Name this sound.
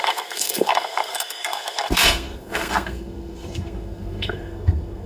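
cordless drill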